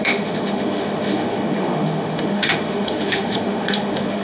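Plastic parts of a small, cheap transforming robot jet toy clicking and tapping as they are handled and moved into place: one sharp click about a quarter second in, then several lighter clicks in the second half, over a faint low hum.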